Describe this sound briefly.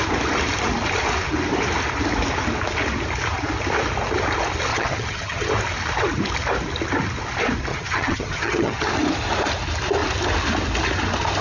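Dogs splashing in the shallow water of a swimming pool.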